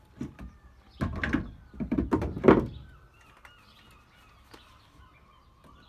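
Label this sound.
wooden panel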